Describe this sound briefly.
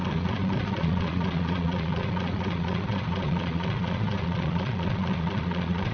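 Homemade magnet-driven crankshaft machine running steadily: small DC electric motors spinning its flywheel and linkages, giving a steady hum with a fast, even rattle.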